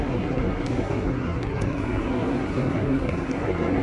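A steady, low engine rumble with a faint hum, swelling slightly near the end.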